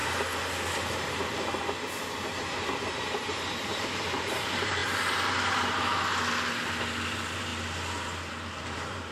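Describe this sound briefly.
C61 steam locomotive approaching, growing louder.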